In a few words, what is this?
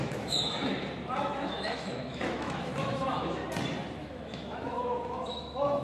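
players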